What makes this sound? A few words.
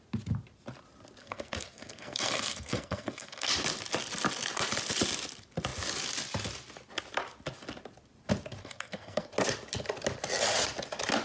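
plastic wrap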